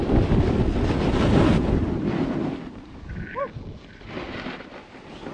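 Snowboard sliding over packed snow with wind rushing across the camera microphone, loud for the first two and a half seconds, then quieter.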